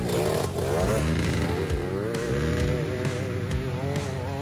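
Off-road trail motorcycle revving as it climbs a dirt trail, its engine pitch rising and falling with the throttle.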